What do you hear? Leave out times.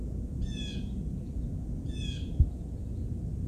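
Blue jay calling.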